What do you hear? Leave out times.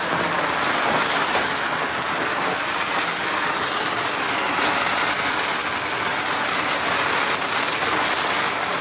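Handheld sparkler gun firework spraying sparks with a steady, loud hiss and fine crackling.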